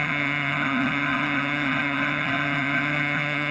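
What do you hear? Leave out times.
Yamaha YZ85 85cc single-cylinder two-stroke engine in a Honda RS125 race bike, heard from on board while lapping a track.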